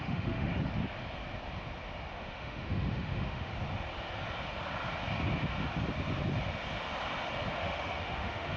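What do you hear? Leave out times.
Four-engined jet airliner's engines at takeoff thrust: a steady, dense jet noise that grows louder as the aircraft rolls down the runway, lifts off and climbs away.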